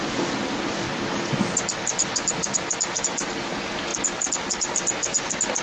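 Grooming scissors snipping through a poodle puppy's coat: faint, quick runs of crisp snips, about seven a second. They start about one and a half seconds in, pause briefly and then go on again.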